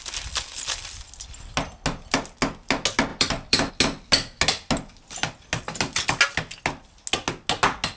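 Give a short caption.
Electric hammer drill chiselling out brickwork, rapid hammering in bursts.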